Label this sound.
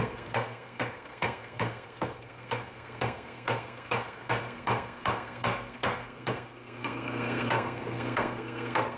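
power hammer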